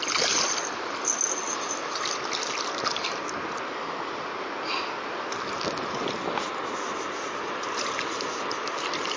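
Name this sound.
fish splashing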